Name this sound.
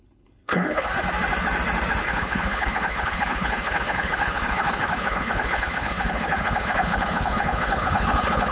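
generator engine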